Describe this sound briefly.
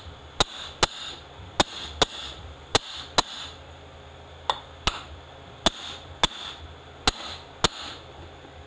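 Hammer tapping a part into place in a 68RFE transmission housing.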